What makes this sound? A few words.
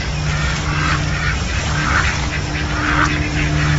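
goose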